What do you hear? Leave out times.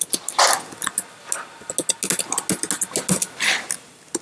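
Typing on a computer keyboard.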